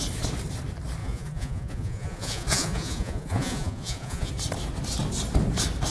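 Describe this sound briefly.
Bare feet shuffling on a gym mat and cotton karate gi rustling and snapping during close-range full-contact sparring, with irregular short, sharp hits as punches land.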